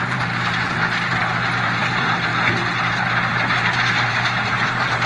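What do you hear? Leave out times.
Tractor-drawn stone picker working a very stony field: stones clatter and ring inside the machine over the Valtra tractor's steady engine.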